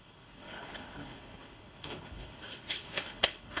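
Handling noise at a workbench: a lead jig head set down and hands brushed together, heard as a run of short sharp clicks and taps in the second half.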